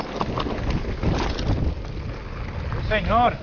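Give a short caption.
Wind buffeting the camera microphone and the rumble and rattle of an e-mountain bike's tyres rolling over a loose, rocky dirt trail.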